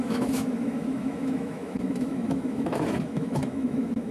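Kitchenware being handled on a stone countertop: a few light clinks and knocks, then a louder clatter about two and a half seconds in as a ceramic plate is set down, over a steady low machine hum.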